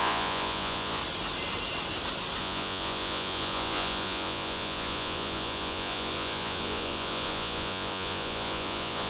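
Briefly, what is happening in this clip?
Automatic 20L bottle filling and capping line running: a steady mechanical hum from conveyors and machinery.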